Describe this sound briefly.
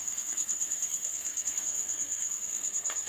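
A cricket trilling, a steady high pulsing chirr with no break.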